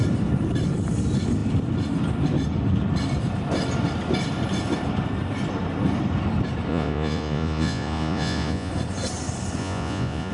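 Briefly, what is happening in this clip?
Pak Business Express passenger train running along the track, heard from aboard the coach: a steady, loud rumble of wheels on rail with clickety-clack over the joints.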